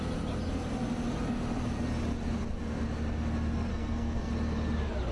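Caterpillar 966K wheel loader's diesel engine running steadily under load as the machine raises its high-tip bucket, a low rumble with a steady whine that drops in pitch about four and a half seconds in.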